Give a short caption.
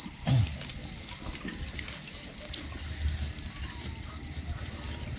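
Crickets calling, a steady high trill in even pulses.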